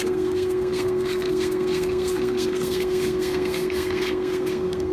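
Rubbing and light clicking of hands twisting and handling the plastic parts of a Hart 20V pressurized cleaner as a piece is screwed in, over a steady hum.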